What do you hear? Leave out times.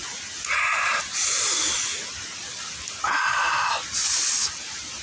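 A man eating sour catmon fruit dipped in chili salt.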